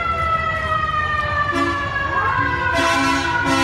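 Fire truck siren slowly winding down in pitch, with several short blasts of the truck's horn about halfway through and near the end, and a wailing siren rising and falling over it.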